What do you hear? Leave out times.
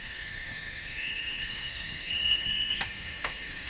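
Steady high-pitched buzz of forest insects.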